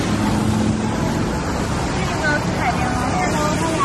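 Steady low drone of motor engines, with a constant hum that shifts in pitch about halfway through. People's voices come in over it in the second half.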